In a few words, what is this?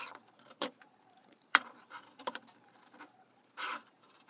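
tool handling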